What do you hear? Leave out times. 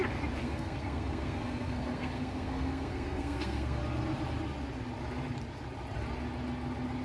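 Heavy diesel construction machinery running under changing load.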